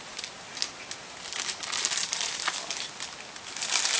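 Crinkling and rustling from hands working on antenna wiring, with scattered small clicks; it grows busier about one and a half seconds in.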